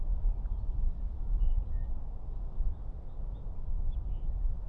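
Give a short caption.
Wind buffeting the microphone with a steady low rumble, and a few faint short bird chirps now and then.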